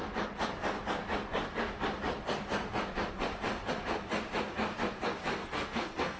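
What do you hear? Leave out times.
Steam locomotive working hard as it approaches, its exhaust beating in a fast, even rhythm.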